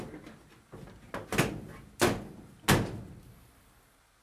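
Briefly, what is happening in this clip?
Sheet-metal furnace access door being put back on: a series of knocks and clunks as the panel is seated.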